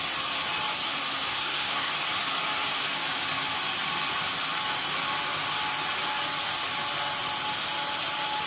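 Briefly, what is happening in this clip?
Large vertical band saw at a sawmill running and cutting coconut-trunk (glugu) timber.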